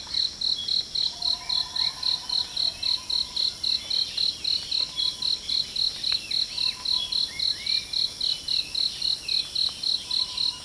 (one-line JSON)
{"title": "草湳溼地, 埔里鎮桃米里, Taiwan - Sound of insects", "date": "2016-07-13 05:05:00", "description": "early morning, Sound of insects, birds sound\nZoom H2n MS+XY", "latitude": "23.95", "longitude": "120.91", "altitude": "584", "timezone": "Asia/Taipei"}